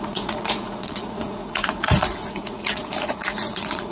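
Plastic trading-card pack wrapper being handled while someone tries to open it by hand: scattered light crinkles and clicks, with one louder knock about two seconds in.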